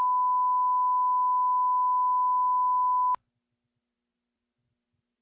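1 kHz line-up reference tone that goes with colour bars: a steady pure beep that cuts off suddenly about three and a half seconds in.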